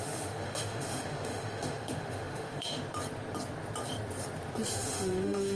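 A steel slotted spoon stirring and scraping in a metal kadhai, with irregular sharp clinks of metal on metal, the loudest about three seconds in. Green chillies are being dry-roasted in rock salt.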